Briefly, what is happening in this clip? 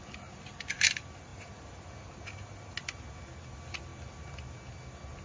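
Scattered sharp clicks and crunches of a large metal blade cutting into a cactus stem.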